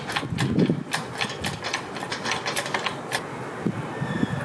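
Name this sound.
ratchet spanner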